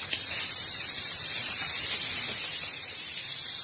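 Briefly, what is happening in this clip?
High-pitched, steady buzzing chorus of rainforest insects.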